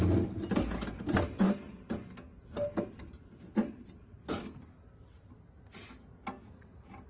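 Irregular clicks and knocks of hands working on wiring and sheet metal in a rooftop unit's furnace compartment, loudest in the first two seconds together with a low rumble, then sparser taps.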